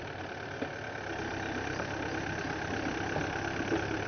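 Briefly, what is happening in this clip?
Yanmar B7 mini excavator's diesel engine running steadily under load as the bucket digs into soil and roots.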